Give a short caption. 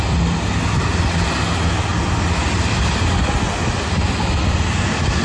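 A BR 642 Desiro Classic diesel multiple unit passing, its diesel engines giving a low, steady drone.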